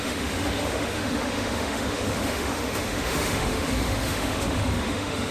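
PRAIM PMU-600 industrial dishwasher running a wash cycle: a steady pump hum under the loud, even rush of water spraying from the rotating wash arms onto the stainless-steel chamber walls.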